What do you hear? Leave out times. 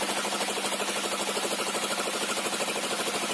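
Bench circular sawmill with a 60 cm zigzag-set blade running and ripping a squared log lengthwise into 2-inch boards: a loud, steady mechanical clatter with a fast knocking rhythm.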